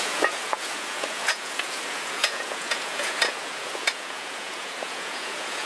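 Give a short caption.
Steady hiss of food frying in an aluminium pan on a gas camp stove.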